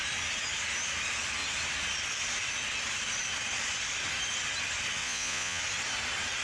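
A large flock of European starlings chattering together in the treetops, making a steady, dense wash of high-pitched sound with no single call standing out.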